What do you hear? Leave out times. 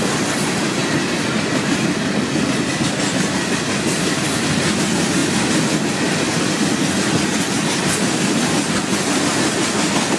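Florida East Coast Railway freight train's hopper cars rolling past close by: a steady, loud noise of steel wheels running on the rails.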